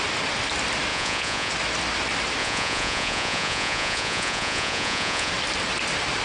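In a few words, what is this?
rain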